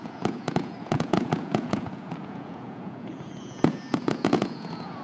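Aerial fireworks bursting overhead: rapid crackling reports in two clusters, the first about a second in, the second, with the loudest bang, about four seconds in. A falling whistle comes just before the second cluster.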